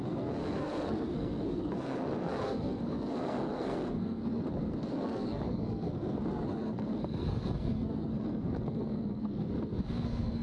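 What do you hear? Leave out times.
Motorcycle running at highway speed, its engine a steady drone under heavy wind noise on the camera microphone.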